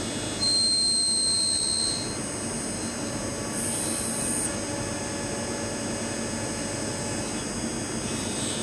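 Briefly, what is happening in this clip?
Milling-machine spindle running steadily while a small end mill cuts the metal tensioner of a lock pick.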